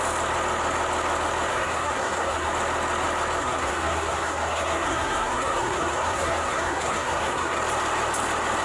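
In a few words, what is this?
truck engine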